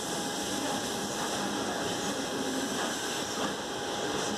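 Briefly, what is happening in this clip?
Open freight wagons of a long freight train rolling past on the nearest track: a steady rolling noise of steel wheels on rail, with a thin steady whine over it.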